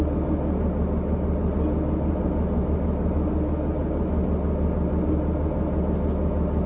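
Steady low drone of a 2010 New Flyer D40LFR diesel transit bus, its Cummins ISL engine and drivetrain heard from inside the cabin near the rear seats.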